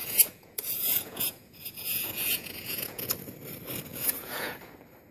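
Flat single-cut chainsaw file rasping along the edge bevel of a Tramontina Bolo machete in a series of short strokes, the first loudest and the rest lighter. These are the last touch-up strokes of filing the bevel, and they stop shortly before the end.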